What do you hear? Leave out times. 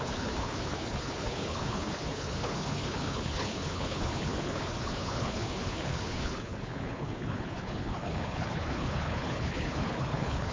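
Steady rushing of water from a creek and waterfalls in a rocky gorge, a continuous even noise.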